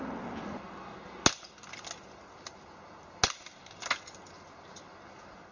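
Beretta PX4 Storm CO2 air pistol firing .177 pellets at a green glass beer bottle: two sharp cracks about two seconds apart, each followed by lighter clinks of glass pieces as the bottle breaks apart.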